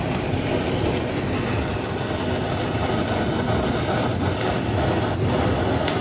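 Handheld butane canister torch burning with a steady rushing noise as its flame sears food on a wire rack.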